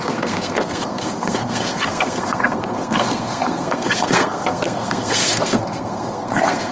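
Plastic air filter housing cover of a Tesla Model S being pressed and fitted into place by hand: scattered sharp clicks, taps and rubbing of hard plastic, with a brief scrape about five and a half seconds in.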